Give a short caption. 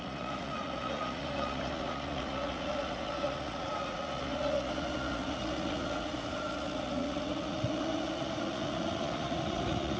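JCB 3DX backhoe loader's diesel engine running under load as the front bucket levels earth.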